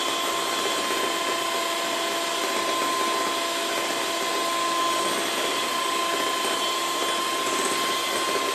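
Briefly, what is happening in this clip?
Handheld electric mixer with its beaters in a bowl of egg-and-sugar batter, running steadily at one speed with an even whine.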